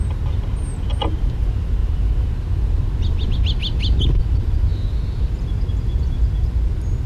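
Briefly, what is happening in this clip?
Small songbirds chirping at a backyard seed feeder: a few short, high chirps.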